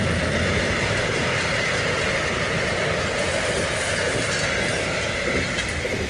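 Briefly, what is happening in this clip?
Freight train of covered wagons rolling past close by, hauled and pushed by BB 27300 electric locomotives.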